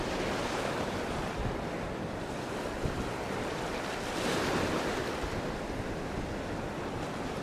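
Ocean surf breaking and washing up the shallows around the feet, a steady rushing that swells twice as waves come in.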